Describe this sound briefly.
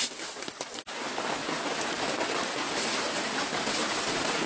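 Dry banana leaves and fibrous trunk sheaths rustling and crackling, with scrapes and rubs, as a person climbs a wild banana plant.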